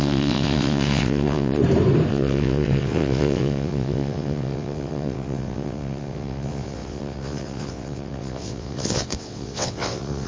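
NJ Transit Arrow III electric multiple-unit railcar passing over a grade crossing, its rumble loudest at first and fading away over the first four seconds. There are a couple of sharp knocks about nine seconds in.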